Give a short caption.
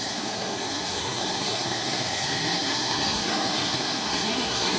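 A Kubota rice combine harvester's engine running steadily under load while it cuts.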